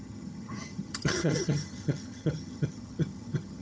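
A man laughing: a burst of short laughs starting about a second in, coming slower and fainter as it trails off.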